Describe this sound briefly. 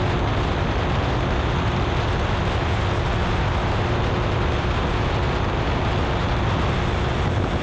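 Weight-shift microlight trike in cruising flight: its engine and pusher propeller drone steadily, with one thin tone held throughout, mixed with wind rushing over the microphone.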